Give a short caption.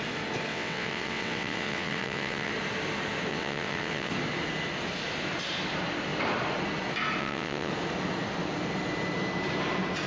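Kataoka film slitter-rewinder running: a steady mechanical drone with a thin, steady high whine, broken by a few sharp clicks and knocks.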